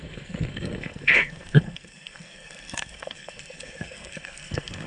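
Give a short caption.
Underwater sound at a camera housing.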